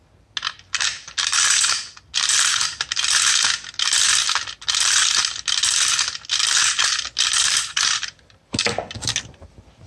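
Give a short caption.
Clockwork spring of a tin toy motorcycle being wound with its key.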